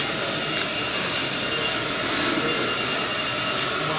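Steady background hiss and hum of a hall's room tone, with no speech.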